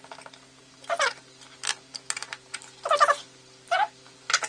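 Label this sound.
hand tools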